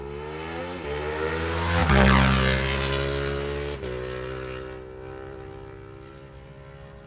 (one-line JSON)
{"title": "Jacksons Ln, Scarborough, UK - olivers mount road racing ... 2021 ...", "date": "2021-05-22 10:32:00", "description": "bob smith spring cup ... twins group B practice ... dpa 4060s to MixPre3 ...", "latitude": "54.27", "longitude": "-0.41", "altitude": "144", "timezone": "Europe/London"}